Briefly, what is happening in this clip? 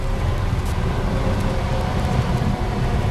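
Cessna 172's piston engine and propeller running steadily as the plane rolls along the runway, heard from inside the cockpit.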